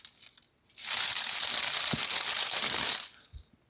Sound effects > Natural elements and explosions
Dry Leaf Rustling
This is just a dead branch I found outside and took the time to record the movement of.
Blowing, Crackling, Dry, Field, Foley, Leaves, Nature, Rustliung, Trees, Wind